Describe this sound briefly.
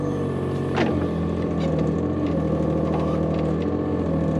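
Kubota KX41-3V mini excavator's three-cylinder diesel engine running steadily, its note dipping and recovering as the hydraulics take load while the arm digs and swings. A few sharp knocks stand out over it.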